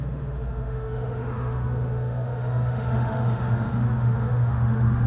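A car engine running at steady low revs, a continuous low rumble.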